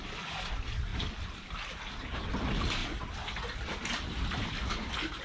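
Wind buffeting the microphone, a strong uneven rumble, over the hiss of sea water washing past a sailing catamaran under way.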